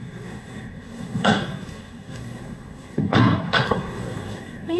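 Kitchen knife blades knocking on wooden cutting boards as mushrooms and olives are sliced. There is one sharp knock about one and a half seconds in, then a louder cluster of three knocks a little after three seconds.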